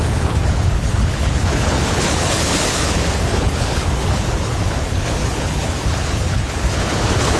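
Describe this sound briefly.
Wind buffeting the microphone: a loud, steady rumble with a rushing hiss that swells a few times.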